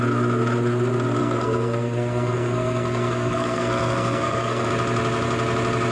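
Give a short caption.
Air handler blower motor switched on.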